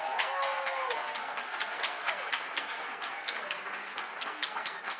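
Audience applauding: many people clapping together, dense and steady, with a few voices calling out in the first second or so.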